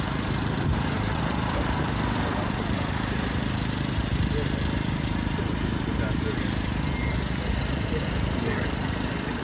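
A man talking outdoors, partly drowned by a steady low rumble of street traffic, with one thump about half a second in.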